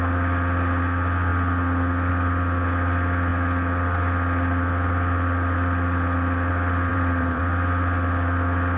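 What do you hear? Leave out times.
RC airplane's motor and propeller droning at a steady cruise throttle, heard through the onboard camera's microphone, with an even pitch that does not change.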